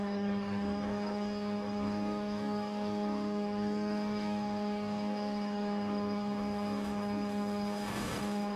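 Steady buzzing drone of the FPV glider's onboard electric motor and propeller, held at constant throttle. About eight seconds in, a brief burst of hiss as the radio video link breaks up.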